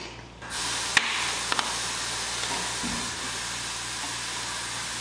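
A steady hiss like rushing air starts suddenly about a second in, with a couple of sharp clicks soon after.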